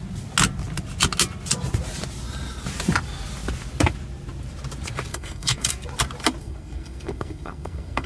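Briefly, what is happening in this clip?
Car seat belt hardware being handled: metal latch plates and buckles clinking and clicking at irregular intervals as the webbing is pulled, over a low steady hum.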